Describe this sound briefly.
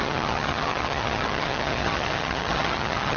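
Loud steady rush of water as a ring float slides down inside an enclosed water slide tube.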